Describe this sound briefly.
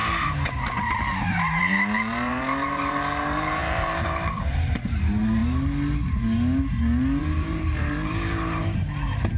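Drift car's engine revving up and falling back again and again as the car slides through drifts, with its tyres squealing and skidding on the asphalt through most of it.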